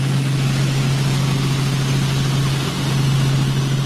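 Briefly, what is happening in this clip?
Robinson R44 helicopter in flight, heard from aboard.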